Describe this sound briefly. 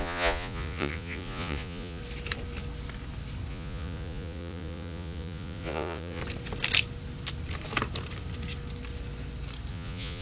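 Unboxing and handling noises: cardboard and plastic packaging rustling, with scattered clicks and knocks as plastic parts and antennas are taken out and set down on a table.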